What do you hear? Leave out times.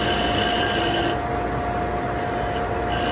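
Laguna wood lathe running with a steady whine while a parting tool scrapes and cuts a spinning curly cherry handle.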